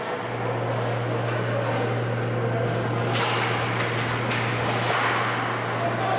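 Ice hockey faceoff and play: several sharp stick clacks and skate scrapes on the ice from about three and a half seconds in, over a steady low arena hum.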